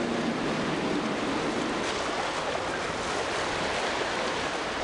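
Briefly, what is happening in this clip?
Steady rush of waves and wind.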